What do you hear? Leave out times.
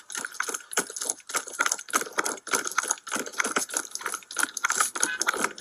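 A police body camera's microphone picking up an officer running on foot: a quick, even rhythm of rustling and rattling from clothing and duty gear with each stride.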